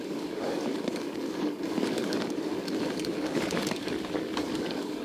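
A 1991 Scott Montana mountain bike being ridden: steady rolling noise of tyres and drivetrain, with scattered small clicks and rattles.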